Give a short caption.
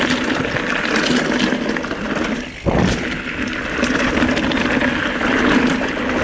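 Electric mountain bike riding fast down a rough dirt trail: tyres rumbling and crunching over dirt and stones, and the frame, chain and suspension rattling and knocking over bumps, over a steady hum from the pedal-assist motor.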